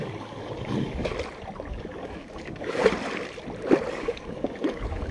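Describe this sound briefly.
Paddles stroking the water and water splashing and sloshing along the hull of a large multi-paddler canoe, heard from close to the waterline.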